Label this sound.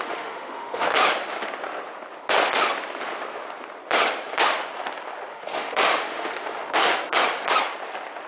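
fireworks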